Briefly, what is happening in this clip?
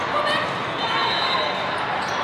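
Echoing gymnasium noise at a volleyball match: many voices talking and calling, with balls bouncing and being hit.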